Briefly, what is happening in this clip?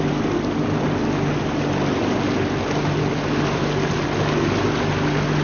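A boat's engine running steadily with a low drone, under a continuous rush of water and wind noise.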